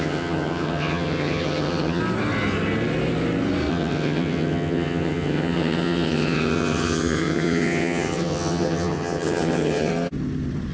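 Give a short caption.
Engines of a group of sport motorcycles riding together, several at once, revving and shifting so that their pitch rises and falls over and over.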